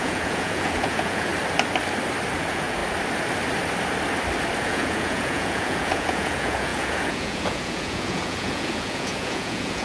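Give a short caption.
A stream running steadily.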